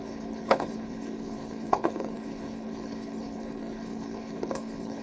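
Small plastic Gogo's Crazy Bones figurines being flicked on a cardboard board, giving a few light sharp clicks: one about a second in, a quick pair around two seconds, and one near the end. A steady low hum runs underneath.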